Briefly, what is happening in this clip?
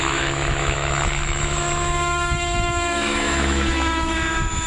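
Compass Atom 6HV electric RC helicopter in flight, its Kontronik Pyro brushless motor and gear train whining steadily while the rotor blades rush, the rushing swelling and fading as it flies through manoeuvres. Wind rumbles on the microphone.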